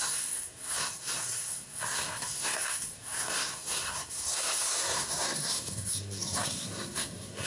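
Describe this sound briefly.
Fingers plucking the foam off a kitchen sponge's green scouring pad: quiet, irregular tearing and crunching of foam, in short uneven rips.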